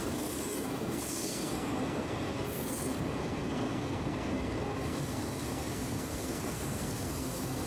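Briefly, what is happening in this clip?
Locomotive-hauled passenger train rolling slowly alongside the platform, its coaches' wheels running on the rails.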